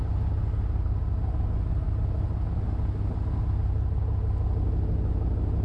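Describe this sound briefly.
A fishing boat's engine running steadily under way: a loud, even low rumble with a constant hum above it, holding the same pitch throughout.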